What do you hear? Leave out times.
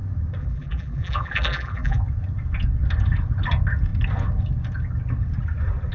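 Water lapping and splashing irregularly against a canoe's hull as it moves across choppy water, over a steady low rumble of wind buffeting the microphone.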